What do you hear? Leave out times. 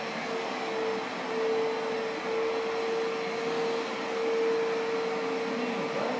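Upright vacuum cleaner running, a steady motor whine with a high hum, swelling and easing as it is pushed back and forth over the floor.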